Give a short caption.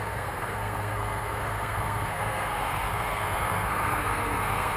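Distant paramotor engine droning steadily, with a hiss that grows gradually louder.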